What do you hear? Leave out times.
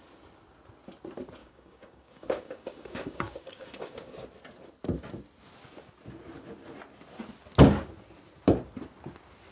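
Scattered wooden knocks, clicks and handling noises from a timber newel post and staircase parts being handled and fitted.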